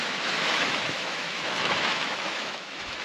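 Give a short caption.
Large black polyethylene sheet rustling and crinkling as it is pulled and unfolded over the dirt, swelling and fading in irregular surges.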